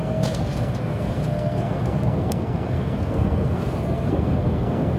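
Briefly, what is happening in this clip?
Shinkansen train heard from inside the carriage as it pulls away and accelerates.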